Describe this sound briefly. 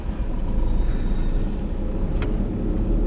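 Car engine and road rumble heard from inside the cabin while driving.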